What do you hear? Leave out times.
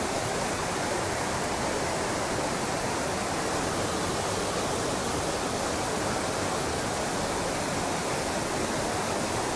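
A small mountain trout stream rushing over rocks: a steady, even wash of water.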